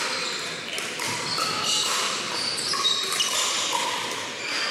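Pickleball paddles striking the plastic ball, many short hollow pocks at different pitches from several games at once, echoing in a large gym hall.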